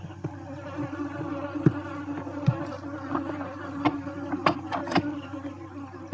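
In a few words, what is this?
barn owl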